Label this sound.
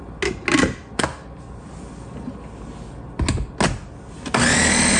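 food processor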